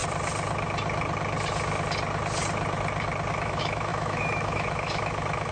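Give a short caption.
Steady excavator engine running sound.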